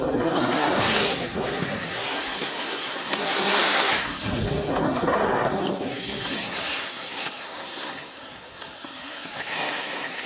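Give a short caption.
Wind rushing over the microphone and skis hissing and scraping on packed piste snow during a downhill run, swelling and easing with each turn.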